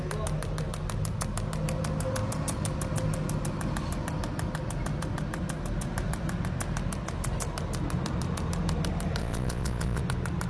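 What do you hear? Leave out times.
Pulsed TIG arc from a Jasic TIG 300S cold-welding welder, laying a bead on a metal tube.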